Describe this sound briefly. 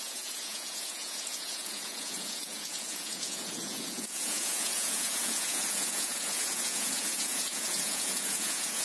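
Heavy rain falling on an asphalt road and wet paving slabs, a steady hiss of splashing drops.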